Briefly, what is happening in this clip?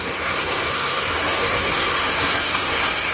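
Small engine of a power weeder running steadily.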